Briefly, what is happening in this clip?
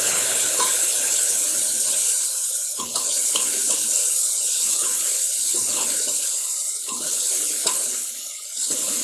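Tomato-onion masala sizzling and bubbling in an aluminium pressure cooker just after a little water goes into the hot oil.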